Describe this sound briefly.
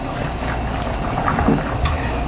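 Ramen broth boiling in a pot with a steady bubbling.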